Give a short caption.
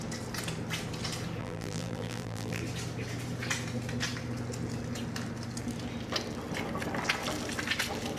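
An egg frying in smoking-hot oil in a small frying pan, sizzling with many sharp, irregular crackles and pops, meaning the oil is hot enough to crisp the egg's edges.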